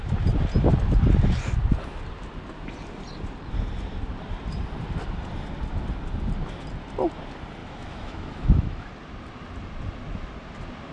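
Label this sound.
wind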